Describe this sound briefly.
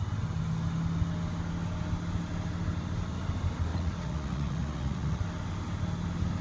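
Navistar DT466E diesel engine of an IC CE300 school bus heard from the driver's seat, pulling away and accelerating.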